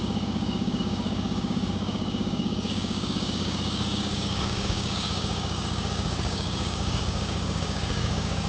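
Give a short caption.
Large sawmill band saw running with a steady machine hum as its blade cuts through a jackfruit log.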